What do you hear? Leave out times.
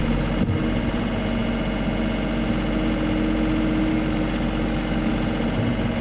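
Case CX39B mini excavator's diesel engine running steadily, heard from the cab.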